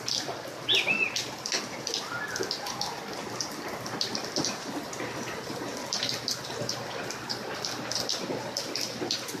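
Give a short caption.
Light rain falling, with drops landing close by as sharp, irregular ticks over a faint steady hiss. A bird chirps briefly a few times.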